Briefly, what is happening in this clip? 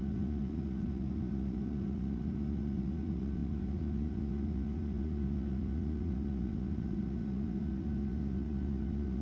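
Steady engine drone of a Boeing 757-300 with Rolls-Royce RB211 engines, heard from inside the passenger cabin: a loud, unchanging hum with a faint higher whine over it.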